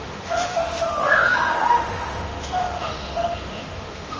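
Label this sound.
animal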